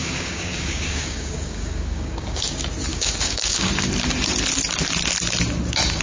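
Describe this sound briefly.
Foil-lined plastic snack wrappers, among them a Nabati wafer packet, crinkling and tearing as they are opened and handled, in irregular bursts of crackling separated by quieter pauses.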